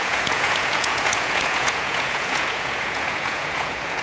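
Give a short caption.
Audience applauding.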